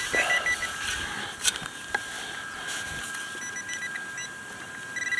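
Metal-detecting pinpointer beeping in short runs of rapid high beeps, speeding into a near-continuous buzz near the end, the sign that the target is still in the hole. A few sharp knocks and scrapes from digging come in between, over a faint steady high tone.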